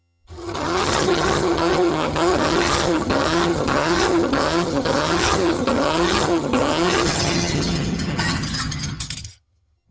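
Vehicle engine sound, revving up and down over and over with a wavering pitch. It starts about half a second in and cuts off just before the end.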